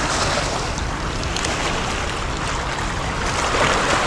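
Fast, high floodwater rushing and churning through a spillway: a steady, even whitewater rush.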